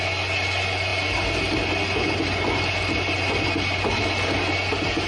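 Automatic capping line with a vibratory bowl feeder running: a steady hum under a constant light rattle and clicking of plastic caps.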